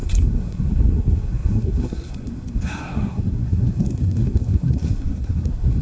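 Wind buffeting the microphone on an open boat, a steady rough rumble. A brief pitched sound cuts through about two and a half seconds in.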